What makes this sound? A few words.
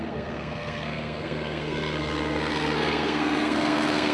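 biplane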